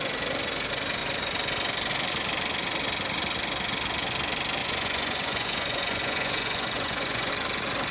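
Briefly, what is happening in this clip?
Seat Leon FR's 1.4 TSI turbocharged four-cylinder petrol engine idling steadily, heard with the bonnet open.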